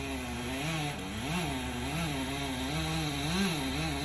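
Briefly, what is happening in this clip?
Chainsaw running hard while cutting through a tree trunk, its pitch wobbling up and down as the chain bogs and frees under load.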